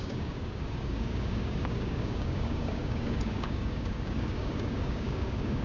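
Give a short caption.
An off-road vehicle driving along a rutted dirt trail: steady low engine and tyre noise with wind buffeting the microphone.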